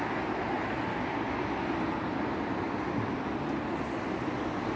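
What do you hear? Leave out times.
Steady road traffic noise from a wide multi-lane city street: the continuous rush of passing cars.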